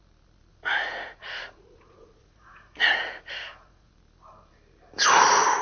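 A man breathing hard from exertion during a set of dumbbell lateral raises: short breaths in pairs about every two seconds, then a longer, louder breath about five seconds in.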